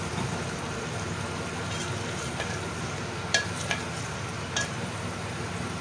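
Chicken and masala frying in a metal pot with a steady sizzle while a spatula stirs, knocking sharply against the pot a few times. The masala is being fried down (bhunai) with a little water added to keep it from sticking.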